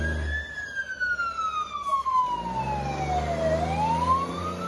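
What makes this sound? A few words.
siren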